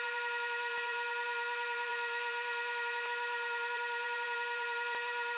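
A lathe's motor spins the resin pen blank with a steady high whine made of several tones over a hiss, while the blank is polished with abrasive pads. Three faint ticks come roughly two seconds apart.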